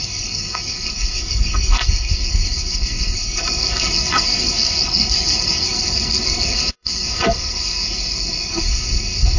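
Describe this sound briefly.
Cicadas singing steadily in a high, even chorus. Sharp clicks and knocks from hands working the metal pipe fittings under a solar water heater tank come through now and then.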